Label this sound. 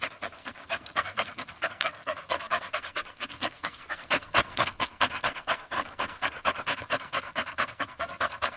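dog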